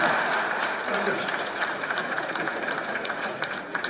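A crowd applauding, a dense patter of clapping that is loudest at the start and eases a little.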